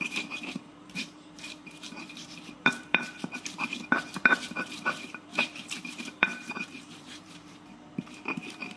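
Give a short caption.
Stone pestle grinding and pounding a spice paste of chillies, garlic and shallots in a stone mortar (ulekan and cobek): irregular knocks and scrapes of stone on stone in clusters, over a faint steady hum.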